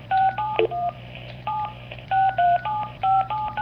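Telephone keypad touch-tones: a string of about ten short two-note beeps, one per key pressed, as a phone number is dialed to place a call.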